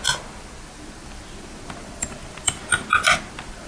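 Keystrokes on a computer keyboard: a single key tap just after the start, then a quick run of about five or six taps a couple of seconds in.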